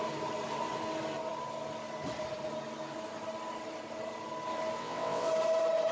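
Mazak Integrex 200-IV CNC turning and milling centre running: a steady machine hum with several whining tones over a hiss, with a single click about two seconds in. It grows louder near the end.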